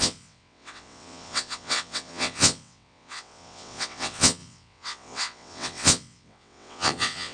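Pneumatic nail gun driving nails into the wooden roof framing: a string of sharp shots at uneven spacing, a few of them much louder than the rest.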